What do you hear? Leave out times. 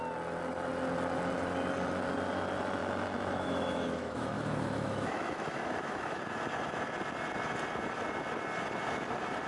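Off-road side-by-side's engine running steadily while under way on a dirt trail.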